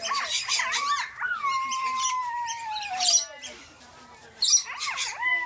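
Rainbow lorikeets squawking: short, shrill screeches among softer chattering calls, the loudest about three seconds in and again near the end.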